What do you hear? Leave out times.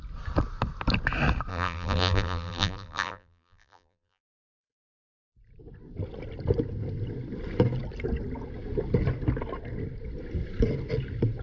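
Water gurgling and sloshing around a camera held at and under the surface beneath a catamaran hull, with many sharp knocks and clicks of handling.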